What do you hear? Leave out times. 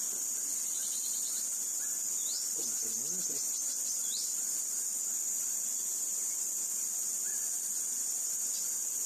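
Steady, high-pitched drone of insects.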